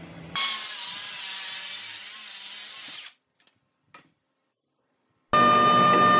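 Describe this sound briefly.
Wooden boards knocking and sliding as they are handled, a few sharp knocks over a faint hum.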